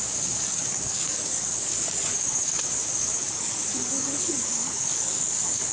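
Steady high-pitched chirring of field insects, crickets or the like, with a few faint clicks and rustles from hands working in the grass and one sharper click about two and a half seconds in.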